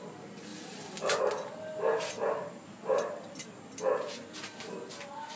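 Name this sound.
dog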